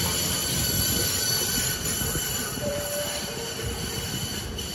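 CAF-built Type 9 Green Line light-rail train running on street-median tracks, its wheels giving a steady high-pitched squeal over a low rumble.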